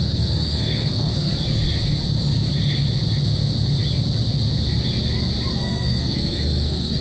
Iruhin East, Tagaytay, Cavite, Filippinerna - Tagaytay Iruhin East Valley #3
Sounds captured after dawn by the valley along Calamba Road between Tagaytay Picnic Grove and People´s Park in the Sky. Birds, insects, lizards, roosters waking up and dogs barking. Some traffic by this hour of late night/early morning. WLD 2016